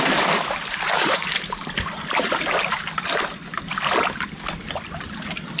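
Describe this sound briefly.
Water splashing and sloshing irregularly as sticks and mud are pulled from a beaver dam, with water trickling through.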